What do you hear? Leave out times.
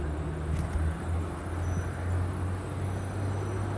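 A motor vehicle engine running close by.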